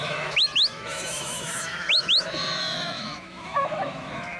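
Lambs and ewes bleating, with two quick pairs of sharp rising whistles, about half a second and two seconds in.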